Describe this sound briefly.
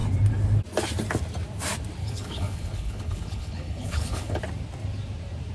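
Socket ratchet backing out a car's oil drain plug: scattered, irregular clicks and light metal knocks.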